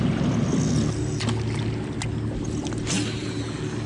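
Electric trolling motor humming steadily beneath the boat, with a few short sharp ticks and taps, the loudest near the end.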